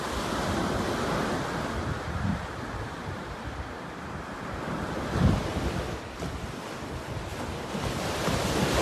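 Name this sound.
ocean surf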